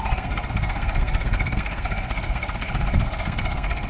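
Tractor diesel engines idling with a steady, throbbing low rumble.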